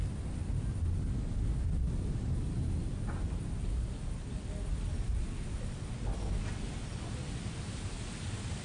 Soundscapes > Nature
This distant thunder sound was recorded before a moderate thunderstorm arrived. Recording made with Zoom H4n.
thunder, mountain, nature, field-recording, storm